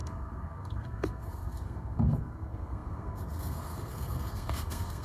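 A plastic squeeze bottle knocks once as it is set down on a wooden shelf about one and a half seconds in, then soft rustling and rubbing as a flour tortilla is folded around the burrito filling, over a steady low background hum.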